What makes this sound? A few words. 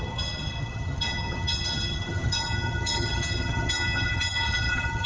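train bell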